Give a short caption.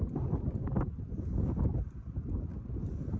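Strong wind buffeting the microphone of a camera held on a moving bicycle.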